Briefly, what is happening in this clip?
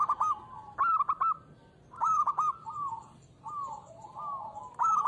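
Zebra dove (local Indonesian perkutut) cooing: four loud bursts of four or five quick, short notes, with softer coos between them.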